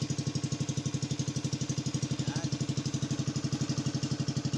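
Small inboard engine of a motorized outrigger boat (bangka) running at a steady, even speed with a rapid putt-putt beat, driving the boat along.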